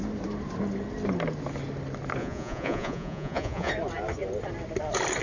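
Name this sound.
motorboat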